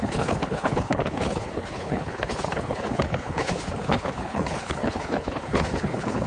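Moving train running: a steady rumbling, rushing noise with irregular clicks and knocks, and wind on the microphone.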